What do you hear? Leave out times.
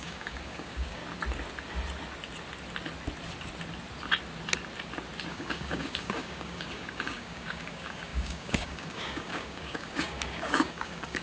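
Two kittens eating wet cat food from a bowl: faint, irregular chewing clicks.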